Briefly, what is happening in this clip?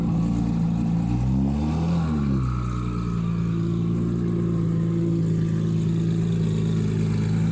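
Heavily tuned Nissan GT-R's twin-turbo V6 running at idle, blipped to a short rev and back down a few times.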